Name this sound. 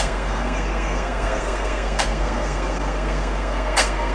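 metal clicks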